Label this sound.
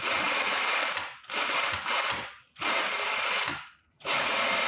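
sewing machine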